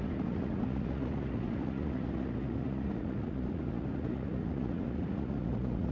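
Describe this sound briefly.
Steady wind rush on the camera microphone mixed with engine and tyre noise from a vehicle travelling at road speed on a highway.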